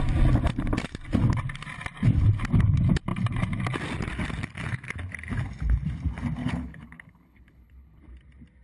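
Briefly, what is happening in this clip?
Steady road and wind noise of a moving vehicle.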